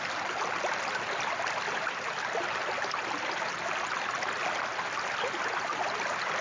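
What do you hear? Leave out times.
A sheet waterfall spills steadily into a koi pond, its water splashing on the pond's surface.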